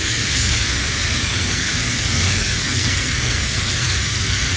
Sound effects > Objects / House appliances
WATRSpray-Samsung Galaxy Smartphone, MCU Hose, On Water Nicholas Judy TDC
A water hose spraying on water.
hose, Phone-recording, spray, water